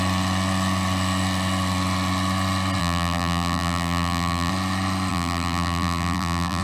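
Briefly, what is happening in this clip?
Backpack mist-blower's small two-stroke engine running steadily at working speed while it blows granular fertiliser out through its tube.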